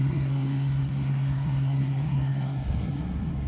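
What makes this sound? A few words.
truck engine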